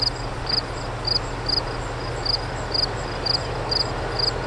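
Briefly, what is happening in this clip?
Train approaching.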